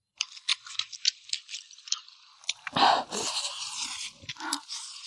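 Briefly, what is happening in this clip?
A person chewing a mouthful of pickled-cabbage fish.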